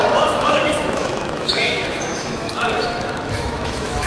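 Indistinct voices in a large, echoing sports hall, with a few footfalls and short shoe squeaks on the fencing piste.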